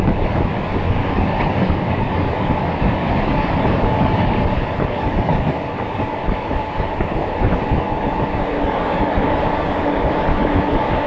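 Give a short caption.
Passenger train running on the rails, heard from inside the carriage.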